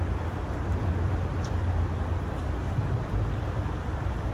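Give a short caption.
Steady rush of a shallow gravel-bed creek flowing, with a steady low rumble underneath.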